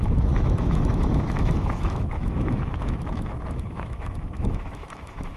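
Mountain bike riding over a rocky gravel trail: tyres crunching over loose stones and the bike rattling and clattering on the bumps. Wind buffets the helmet-mounted microphone, loudest in the first couple of seconds.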